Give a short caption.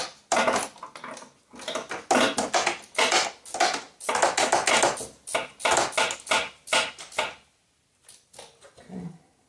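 Handling noises of hands working on a garden tractor's dash panel and wiring: a dense run of clicks, taps and rustles.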